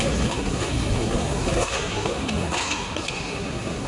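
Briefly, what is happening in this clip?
Steady murmur of indistinct crowd voices in a badminton hall.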